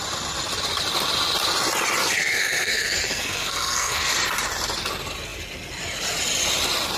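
Upgraded toy-grade RC car with a brushed sprint motor driving fast on tarmac: motor whine and tyre noise build as it nears, dip in pitch as it passes about two seconds in, fade, then build again near the end. A few sharp ticks are heard along the way.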